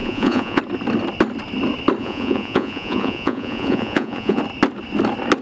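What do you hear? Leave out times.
Grass seed being shaken out of shoes: irregular sharp clicks and rustling of seed and shoes. A steady high-pitched whine runs underneath.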